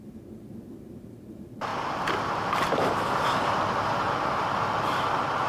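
Steady machinery noise of a construction site that cuts in abruptly about two seconds in, with a few short knocks and clatters soon after; before that only a faint low rumble.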